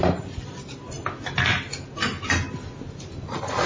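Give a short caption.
Light, irregular clinks and knocks of a steel spoon and dishes being handled on a kitchen counter, about a dozen scattered taps as ingredients are picked from a plate for a steel mixer jar.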